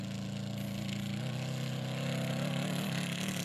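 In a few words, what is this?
quad bike engine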